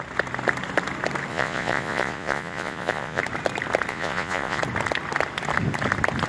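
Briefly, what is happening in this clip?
A roadside crowd clapping steadily and continuously as a line of cars passes.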